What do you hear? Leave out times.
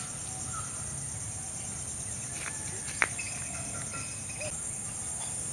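Steady high-pitched insect chorus of crickets or cicadas.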